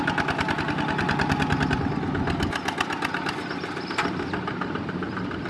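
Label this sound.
tractor engine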